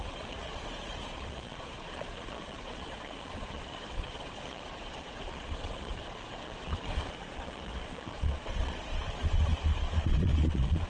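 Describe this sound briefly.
Aquarium filter running: a steady trickle and gurgle of water.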